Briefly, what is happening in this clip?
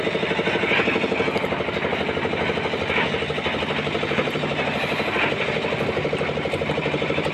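An engine running steadily at a constant speed with a low, even hum, with scattered short knocks of construction work over it.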